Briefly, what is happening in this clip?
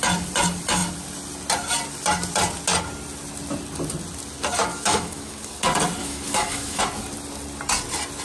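Food sizzling on a Blaze flat-top griddle, a steady frying hiss.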